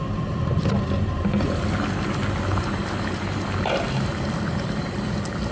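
Pot of water at a rolling boil, bubbling steadily, with a few light clicks about a second in and near four seconds.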